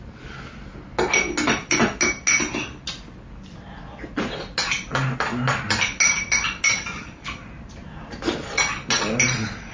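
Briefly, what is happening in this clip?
Metal spoon clinking and scraping against a small ceramic bowl in quick runs of taps as the last of the porridge is scooped out.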